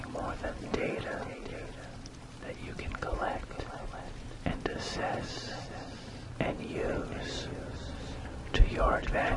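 A soft whispered voice speaking in phrases over a steady background of rain.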